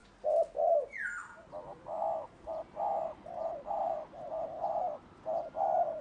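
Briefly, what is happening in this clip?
Spotted dove giving its rapid 'gù' bowing coo.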